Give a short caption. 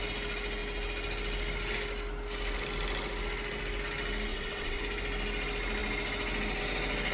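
Wood lathe running with a steady motor whine while a gouge cuts the spinning oak burl, a continuous hissing, scraping cut that drops out briefly several times as the tool is eased off.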